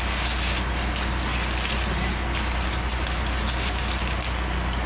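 Steady low electrical hum with faint hiss and a few soft clicks: the background noise of the call audio while nobody speaks.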